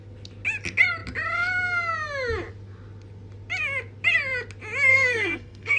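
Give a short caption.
A French bulldog puppy howling: a couple of short yips.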